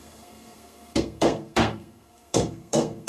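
Sharp repeated knocks as a wall plug is tapped into a freshly drilled hole in the ceiling, the strikes given by hand with a screwdriver. They begin about a second in: three quick knocks, a short pause, then four more.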